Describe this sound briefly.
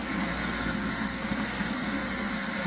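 Fire engine driving: steady engine and road noise heard from inside the cab.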